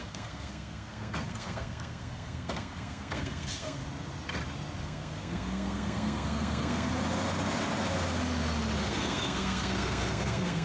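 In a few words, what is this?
garbage truck engine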